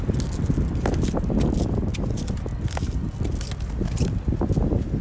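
Wind buffeting a phone's microphone as it moves along a sidewalk on a rental electric scooter, a steady low rumble with many irregular clicks and knocks from handling and rolling over the pavement.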